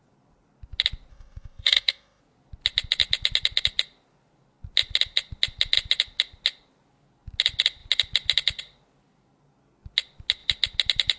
typing-phone
I recorded different variants of typing with my phone - it's good for titles, revealed as if they're being typed.
Recorded with Zoom H4n.
dial, phone, typing, buttons, smartphone